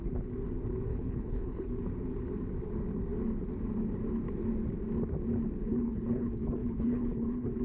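Bicycle riding along an asphalt road: wind rumbling on the microphone, with a steady hum from the tyres on the pavement that rises slightly in pitch.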